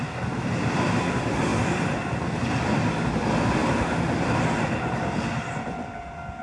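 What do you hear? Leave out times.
Japanese level-crossing warning bell ringing steadily as an electric Tobu Noda Line commuter train passes over the crossing.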